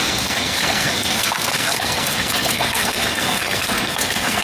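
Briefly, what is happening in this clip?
Water trickling and splashing steadily, with many small splashes and drips.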